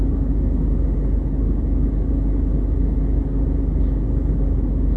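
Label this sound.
garbage truck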